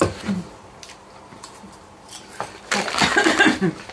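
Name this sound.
snack bag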